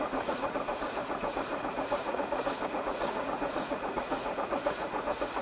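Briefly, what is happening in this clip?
12¼-inch gauge steam locomotive built by the Exmoor Steam Railway, working hard up a 1 in 50 climb.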